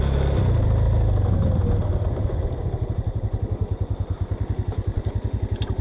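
A motor vehicle's engine running, then dropping about two seconds in to a steady, evenly pulsing idle.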